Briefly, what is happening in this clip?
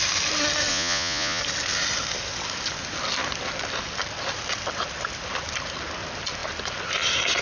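Cooked prawn shells crackling and snapping as they are peeled apart by hand: a steady scatter of sharp little clicks and crunches.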